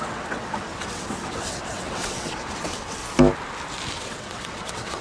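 A single sharp, hollow knock from the carbon fishing pole as it is shipped back while playing a fish, ringing briefly.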